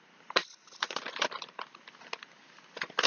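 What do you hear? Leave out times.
Clear plastic bag being handled and pulled open.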